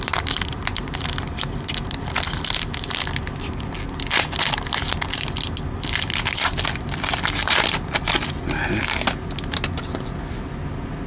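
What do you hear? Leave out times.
Plastic and foil wrapping of a trading-card box and pack being torn open and crinkled by hand.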